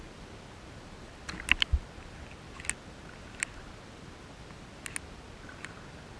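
Small water ripples slapping and ticking against a GoPro camera held at the water surface: scattered sharp clicks, a quick cluster with a soft knock about a second in, over a faint steady hiss.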